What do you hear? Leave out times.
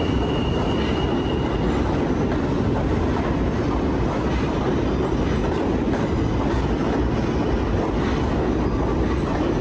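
New York City subway trains running through an underground station: a steady loud rumble of steel wheels on rail.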